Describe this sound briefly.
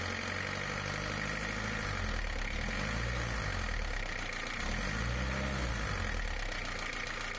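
Engine with an exposed flywheel, just started and running steadily with a steady high whine.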